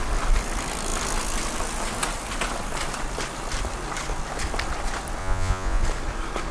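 Footsteps of someone walking on block paving, with short clicks and low thumps at a walking pace over the steady background noise of a quiet town lane.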